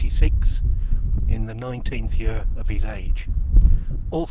Headstone in Bolsover Church Graveyard
Inscription on headstone by the side of Bolsover Parish Church
Derbyshire, UK, 14 September